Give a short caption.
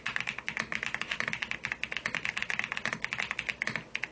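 Fast, continuous typing on a Tiger80 Lite mechanical keyboard fitted with hand-lubed Akko Cream Yellow V3 Pro linear switches.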